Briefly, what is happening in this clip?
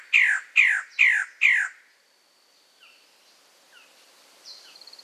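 Male magnificent bird-of-paradise calling: two single sharp notes.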